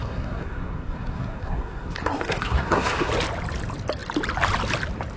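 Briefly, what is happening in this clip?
Paddle strokes in water from a stand-up paddle board.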